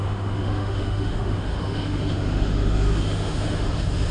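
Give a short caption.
An engine running steadily.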